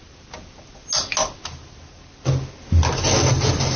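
Two sharp clicks about a second in, the power button of a Dell OptiPlex 745 USFF desktop being pressed, then about two seconds later its fans spin up and run with a steady whir as the repaired motherboard powers on.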